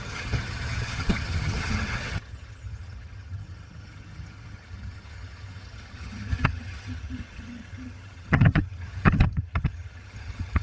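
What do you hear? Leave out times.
Whitewater river rushing around a kayak, with paddle strokes and splashing.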